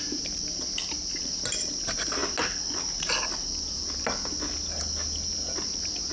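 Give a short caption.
Cutlery clicking against ceramic bowls and plates.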